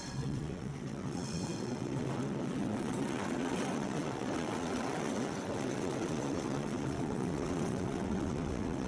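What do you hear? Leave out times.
Budapest tram heard from inside the car.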